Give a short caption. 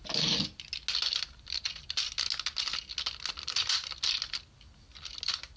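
Hard plastic parts of a DX Diesel-Oh toy robot clicking, snapping and rattling as they are handled and fitted together, the train cars locking onto the arms. The sound comes in irregular flurries of sharp clicks.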